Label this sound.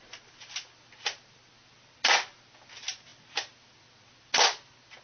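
airsoft gun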